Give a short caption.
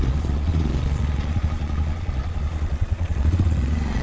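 Zongshen RX1 motorcycle engine running at low speed as the bike rolls slowly over rough gravel, a steady low rumble.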